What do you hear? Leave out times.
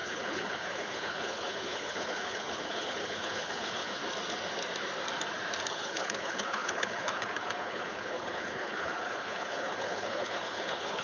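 Small G-scale model train wagons rolling along garden track, a steady rattle and clicking of plastic wagons and wheels on rail, heard close up from a camera riding on the train.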